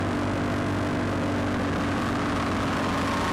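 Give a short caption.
Motorcycle engines running loudly and steadily, heard from a moving motorcycle riding in a group.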